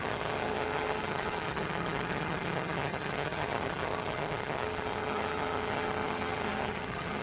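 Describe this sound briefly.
Pterodactyl Ascender II ultralight's engine and propeller droning at a steady throttle setting, holding one even pitch, over a steady rush of air noise.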